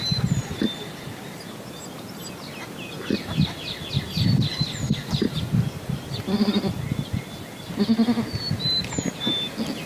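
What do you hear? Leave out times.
Goats bleating faintly: a Nubian doe and her newborn twin kids, with two short bleats.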